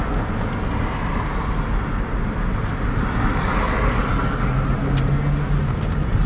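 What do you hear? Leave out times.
Car driving through city traffic, heard from inside the cabin: a steady rumble of engine and road noise.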